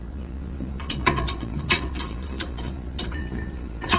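Irregular light metallic clicks and clinks, each with a short ring, as the anti-seize-coated brake caliper bracket bolts are started by hand through the bracket; they are going in easily.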